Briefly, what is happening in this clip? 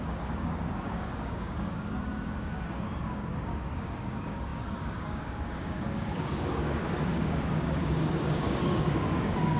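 Steady city road-traffic noise.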